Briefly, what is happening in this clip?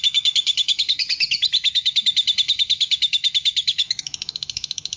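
Fischer's lovebird giving its rapid 'ngetik' call, a fast, steady run of high clicking notes like typing, with small shifts in pitch.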